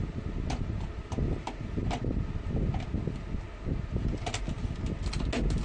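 Plastic clicks and handling rumble as a Xiaomi Mi smart home gateway is pushed into a power-strip socket. Several small clicks are followed by the loudest, sharpest click about five and a half seconds in, as the plug seats.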